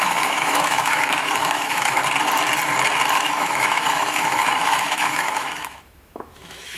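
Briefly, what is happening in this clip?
Light handling clicks on a restored wooden-box manual coffee grinder.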